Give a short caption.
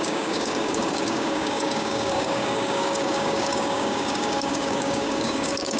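Underwater recording from inside a crab trap: a steady hum and hiss with scattered sharp clicks and taps as crabs climb over one another and the wire mesh.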